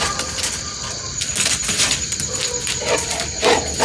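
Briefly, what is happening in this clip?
A golden retriever puppy moving about on a wet concrete floor.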